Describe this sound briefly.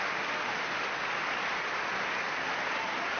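Large theatre audience applauding.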